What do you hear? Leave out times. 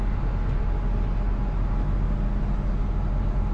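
MAZ-103.486 city bus heard from inside: diesel engine and drivetrain running with steady road and tyre rumble while the bus is under way.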